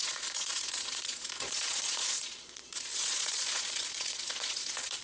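Hot vegetable oil sizzling in a steel wok while a spatula scrapes and clicks against the pan. The sizzle swells and eases in waves and dies down near the end.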